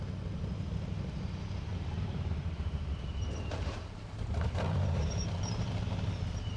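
Formula Offroad buggy's engine running hard under load as it climbs a steep sand bank on paddle tyres, with a sudden louder surge about four and a half seconds in.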